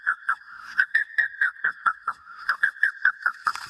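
A boy's vocal mimicry into a microphone: a rapid string of short, high, squeaky chirps, each sliding down in pitch, about four or five a second, with two brief pauses. Applause starts right at the end.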